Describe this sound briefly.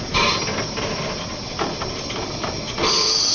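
Steam hissing from a 1925 La Meuse steam locomotive, heard from its cab.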